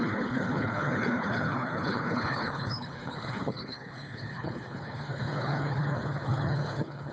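Diesel engine of a large John Deere four-wheel-drive articulated tractor working under load as it pulls a tillage implement through a field, a steady drone that shifts slightly about three and a half seconds in and again near the end.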